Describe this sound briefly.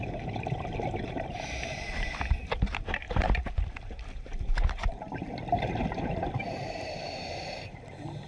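Scuba diver's breathing through a regulator heard underwater.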